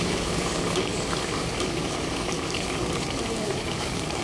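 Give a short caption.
Galunggong (round scad) adobo simmering in an uncovered pot, the vinegar-soy sauce bubbling and sizzling steadily.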